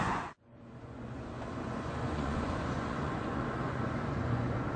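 Wind buffeting the microphone, cut off suddenly less than half a second in. It is followed by a steady, quieter street ambience: a low hum of distant traffic.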